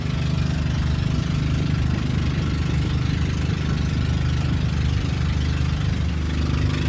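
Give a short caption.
Outrigger boat's (bangka's) engine running steadily, with a constant hiss over it.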